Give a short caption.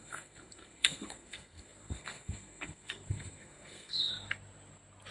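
Eating sounds from hands tearing apart grilled chicken and chewing: scattered small wet clicks and smacks.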